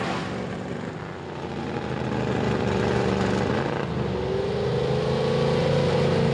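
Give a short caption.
Lifted GMC pickup's V8 on open headers revving hard over and over as the truck churns through deep mud on 44-inch Ground Hawg tires, the pitch climbing and falling with the throttle.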